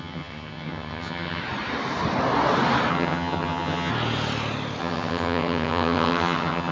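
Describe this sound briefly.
A car passing on the road.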